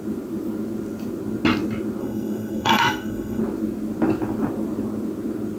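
Metal spoon and fork clinking against a ceramic plate while eating: a few sharp clinks, the loudest about two and a half seconds in.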